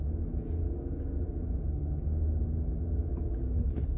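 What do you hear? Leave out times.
Low engine and road rumble inside the cabin of a 2021 Jeep Wrangler two-door as it drives slowly.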